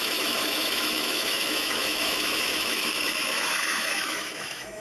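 Water rushing steadily from a TOTO sensor-operated flush valve into a toilet bowl, tapering off and stopping near the end as the valve closes.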